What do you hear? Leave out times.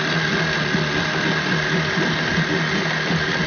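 Mercury 25XD two-stroke outboard motor running in a test barrel of water.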